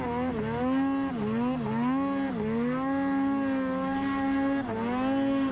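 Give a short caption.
Snowmobile's two-stroke engine revving up and down over and over as the rider works the throttle through deep powder snow.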